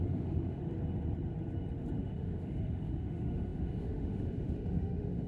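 Cabin noise inside a Boeing 737 rolling along the runway after touchdown: a steady low rumble of engines and wheels, with a faint engine whine.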